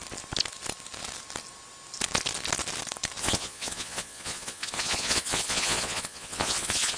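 Handling noise: a rag rustling, with scattered small clicks and knocks as skateboard wheels and hardware are handled and a first aid kit box is rummaged through. It gets busier from about two seconds in.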